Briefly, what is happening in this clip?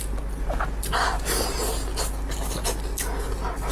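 Close-miked eating: a person biting and chewing braised sheep head meat and offal in chili sauce, with irregular short clicks and mouth noises.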